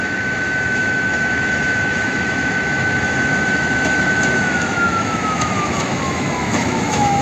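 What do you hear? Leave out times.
M62-type diesel locomotive approaching at low speed.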